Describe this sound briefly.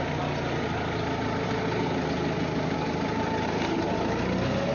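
Linde forklift's engine running steadily.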